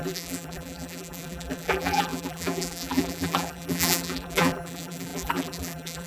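Butter melting in a hot nonstick frying pan over a gas flame, sizzling with a run of irregular pops and crackles from about one and a half seconds in. A steady low hum runs underneath.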